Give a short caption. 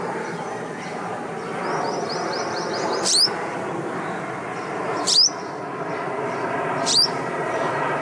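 Olive-backed sunbird calling: a quick run of short high chips.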